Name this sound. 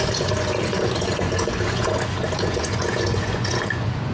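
water pouring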